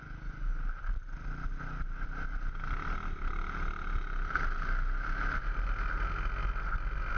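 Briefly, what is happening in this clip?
Ice kart engine heard from an onboard camera.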